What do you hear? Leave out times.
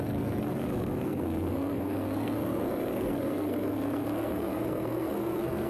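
Onboard sound of a PASS asphalt modified race car's V8 engine at racing speed, very loud.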